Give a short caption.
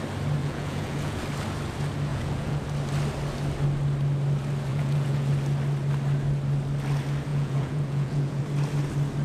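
Choppy water and wind on the microphone.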